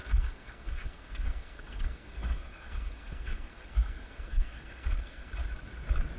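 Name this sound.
footsteps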